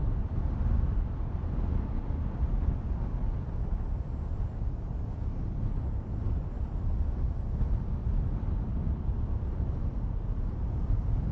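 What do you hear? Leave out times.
Motorcycle at road speed: steady wind rush on the microphone over engine and tyre noise.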